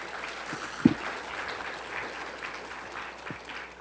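Audience applauding, an even patter of many hands, with a single thump about a second in.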